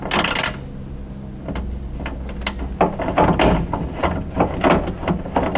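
A ratchet with a 10 mm socket clicking irregularly as a trunk latch mounting bolt is run back in loosely by hand, after a brief scrape about half a second in.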